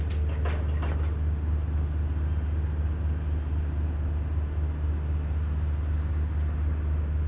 soundscape at the edge of the coal mining, drones from a distant huge bucket-wheel excavator at work.
Erkelenz, Germany